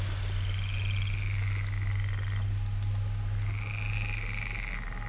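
Rippling, frog-like calls, a few of them, each rising and falling over about a second, over a steady low hum and hiss.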